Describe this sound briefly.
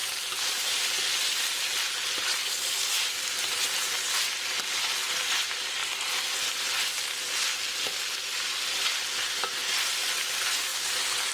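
Napa cabbage, meatballs and vegetables sizzling in a hot metal wok while being stirred and tossed, a steady frying hiss with light irregular clicks from the stirring. The stir-fry is at the stage where the green cabbage leaves have just gone in to wilt.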